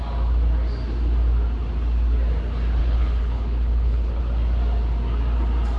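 Steady low rumble of a large gym's background noise, with a short sharp click near the end.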